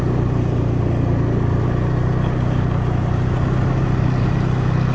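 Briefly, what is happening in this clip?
Snowmobile engine running at a steady speed, heard from on board, with a strong low drone.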